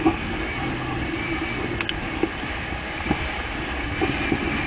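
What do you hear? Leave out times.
Wind rushing over the action camera's microphone during a tandem paraglider launch.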